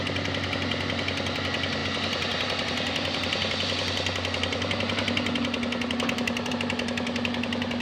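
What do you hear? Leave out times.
Doosan DX220 excavator's diesel engine running steadily with a rapid, dense pulse.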